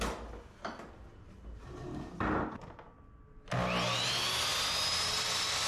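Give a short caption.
Baseboard trim knocked and slid into position against the fence of an electric miter saw.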